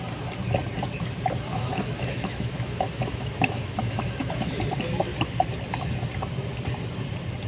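Automatic transmission fluid gurgling down a long funnel into the filler tube, with many small irregular bubbling pops over a steady low hum.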